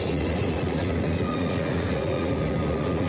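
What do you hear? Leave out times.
Frecciargento high-speed train passing along the platform: a steady, loud rumble of wheels and running gear on the rails, with faint high whines drifting slowly in pitch above it.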